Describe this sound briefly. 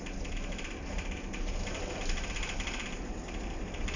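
Optare Solo single-deck bus on the move, heard from inside the passenger saloon: a steady low rumble of engine and road, with interior fittings rattling throughout.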